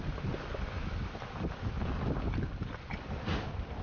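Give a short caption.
A vehicle's engine running steadily at low speed, with wind on the microphone.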